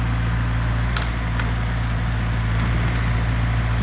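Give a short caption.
Sany SY50U mini excavator's diesel engine running steadily at a distance while it clears saplings and brush.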